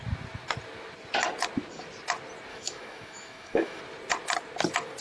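About a dozen sharp clicks and knocks at irregular intervals, loudest near the middle and about a second from the end.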